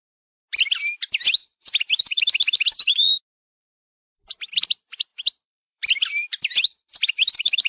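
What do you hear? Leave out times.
European goldfinch singing: a run of fast, high twittering phrases with quick trills, broken by short pauses.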